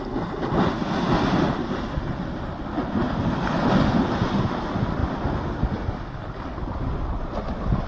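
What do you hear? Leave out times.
Muddy Indus floodwater rushing and churning in a steady roar, with wind buffeting the microphone.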